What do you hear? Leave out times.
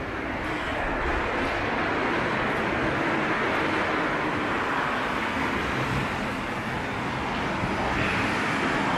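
Road traffic on a busy multi-lane street.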